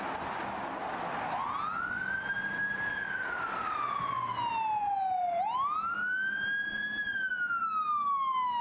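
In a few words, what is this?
siren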